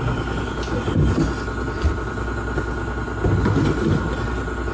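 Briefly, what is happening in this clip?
A steady low room hum.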